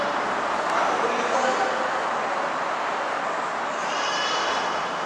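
Motorway traffic passing below at speed: a steady rush of tyres and engines from cars and lorries, swelling a little as vehicles go by.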